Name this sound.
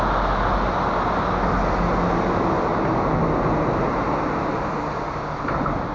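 road traffic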